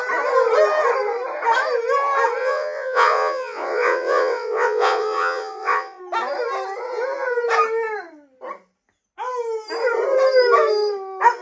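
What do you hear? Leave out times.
Several Alaskan malamutes and a golden retriever puppy howling together, many overlapping voices gliding up and down in pitch.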